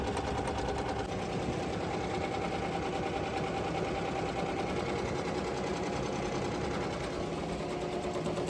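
Ricoma multi-needle embroidery machine stitching a felt patch: a steady, fast rattle of needle strokes, shifting slightly in tone about one and a half seconds in.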